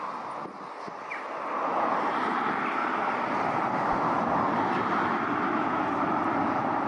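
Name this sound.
traffic and train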